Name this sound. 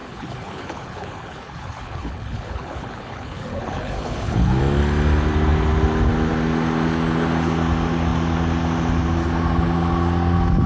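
outboard motor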